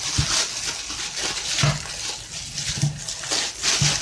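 Plastic bags of raw meat rustling and crinkling as they are handled, with a few soft thumps, the loudest about two seconds in.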